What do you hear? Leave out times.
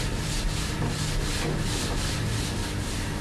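Whiteboard being wiped clean of marker writing: soft, repeated rubbing strokes across the board's surface.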